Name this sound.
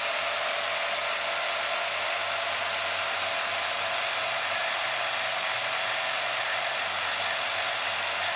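band saw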